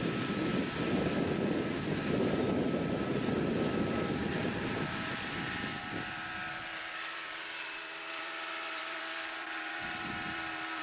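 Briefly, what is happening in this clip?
Large radio-controlled scale model of a Westland Lynx helicopter flying: a loud rush of rotor noise with a steady whine while it is close to the ground, fading to the whine as it climbs away.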